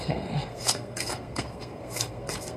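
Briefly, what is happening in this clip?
A deck of tarot cards shuffled by hand.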